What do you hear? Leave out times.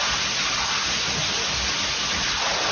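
Minced meat frying in a pan on a gas hob, a steady sizzle without pause.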